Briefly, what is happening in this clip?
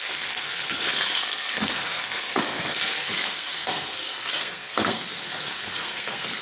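Chicken pieces sizzling in hot oil and sauce in an enamelled pan, stirred and turned with a utensil that scrapes and clicks against the pan.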